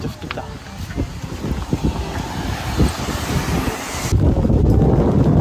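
Wind and rain: an even hiss of rain for the first few seconds, then, about four seconds in, louder gusty wind rumbling on the microphone.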